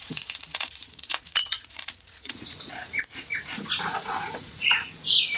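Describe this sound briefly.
Oil sizzling on a hot iron tawa under a ragi roti, with many sharp metal clinks as utensils are knocked on a hanging rack and a flat metal spatula scrapes and presses on the pan.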